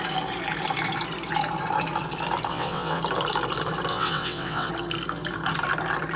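Liquid running and splashing steadily into a container, with a single light knock near the end.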